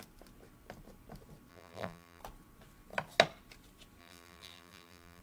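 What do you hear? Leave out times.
Hands handling and opening a cardboard trading-card box against a tabletop.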